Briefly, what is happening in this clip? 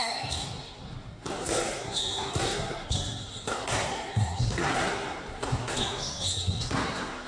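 Squash rally.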